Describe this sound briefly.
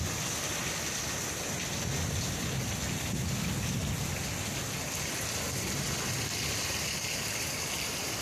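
Steady heavy rain from an Arizona monsoon storm, pouring down, with low rumbles of thunder now and then.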